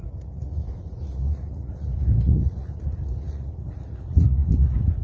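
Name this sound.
wind noise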